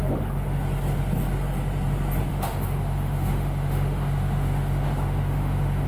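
Steady low hum of a London bus's engine idling, heard from inside while the bus stands still, with a single short click about two and a half seconds in.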